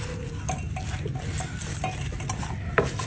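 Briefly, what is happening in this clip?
Scattered light clicks and knocks on plastic.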